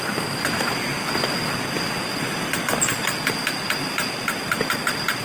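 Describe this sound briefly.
Metal spoon stirring a drink in an aluminium mess tin, with scattered small clinks.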